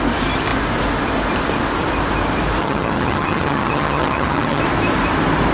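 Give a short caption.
Diesel freight locomotives approaching in the distance: a faint, even rumble that slowly grows louder.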